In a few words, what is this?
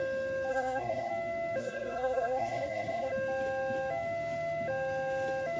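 crossing alarm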